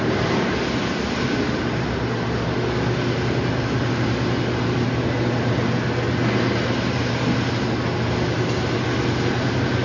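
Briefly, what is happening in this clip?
Steady running noise of an industrial honey-extraction line, its machinery droning with a constant low hum.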